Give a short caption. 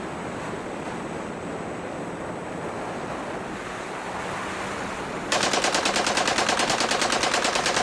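Wind rushing past the onboard camera of an E-flite P-47 radio-control plane, with its electric motor and propeller humming underneath.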